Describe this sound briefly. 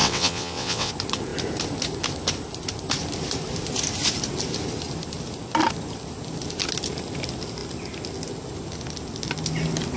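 Wood campfire crackling, with irregular sharp pops over a low steady rush.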